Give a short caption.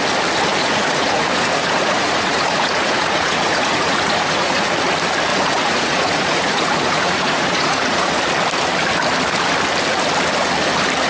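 Steady running-water sound, like a flowing stream, with no breaks or changes.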